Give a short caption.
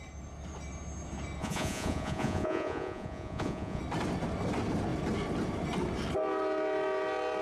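CSX diesel locomotive sounding its horn in the grade-crossing pattern, long, long, short, long, as it runs up to a road crossing. Its engine rumbles steadily beneath the blasts, with wheel and rail noise as it rolls past.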